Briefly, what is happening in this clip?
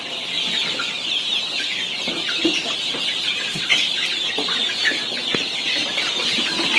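Dozens of young chicks peeping together in a dense, continuous chorus of high chirps, with a few louder single peeps standing out now and then.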